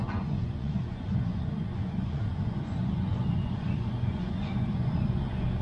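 Steady low rumble of background noise, even throughout with no distinct events.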